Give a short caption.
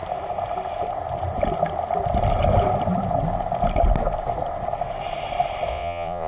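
A scuba diver breathing through a regulator underwater.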